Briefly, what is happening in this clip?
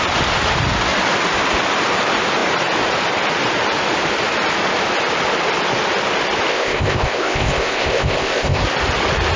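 Mountain stream rushing over rocks, a steady hiss of water, with scattered low thumps.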